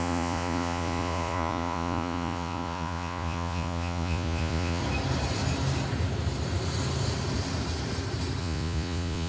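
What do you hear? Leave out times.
BNSF freight train passing at close range.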